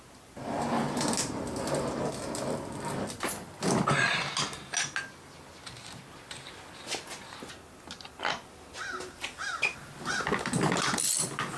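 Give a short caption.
Metal parts and hand tools clinking and clattering against the cast-aluminium case of a Honda B-series transmission as it is worked on by hand.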